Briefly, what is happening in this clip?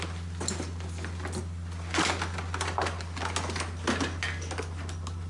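A roll-up rescue stretcher being unrolled on the floor, its straps and buckles pulled out: scattered small clicks, taps and rustles.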